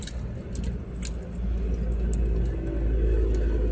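Low vehicle rumble heard inside a car cabin, swelling louder in the second half, with scattered light clicks and crinkles from a paper burger wrapper and eating.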